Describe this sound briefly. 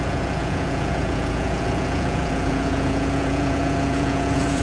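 Telehandler's diesel engine running steadily, a constant humming tone over a low rumble.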